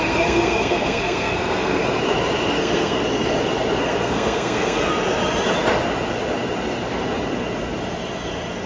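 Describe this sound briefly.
New York City Subway R160 trains: one pulls out and runs off.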